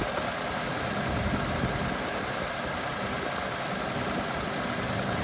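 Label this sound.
diesel engine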